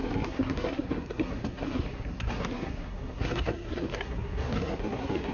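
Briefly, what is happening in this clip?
Trek Slash mountain bike running fast down a dirt and leaf-litter trail: tyres rolling over the dirt with a steady rumble, many short knocks and rattles from the bike over bumps, and wind buffeting the microphone.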